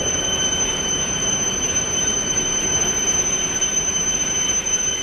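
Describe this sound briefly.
ALFA-X (E956) Shinkansen test train rolling slowly through a station with a high, steady squeal over the running noise.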